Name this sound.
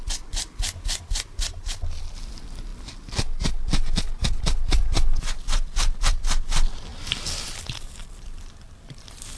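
steel wool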